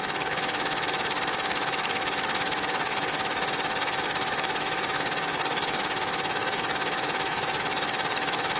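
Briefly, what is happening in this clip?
Cine film projector running steadily: a continuous mechanical whirr with a constant hum and film hiss, unchanged throughout.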